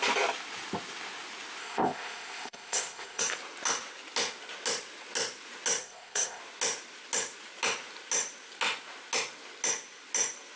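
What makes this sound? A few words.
tool strikes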